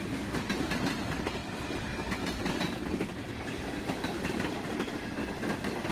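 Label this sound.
freight train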